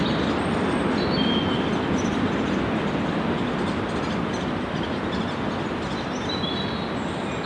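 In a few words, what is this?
ambient noise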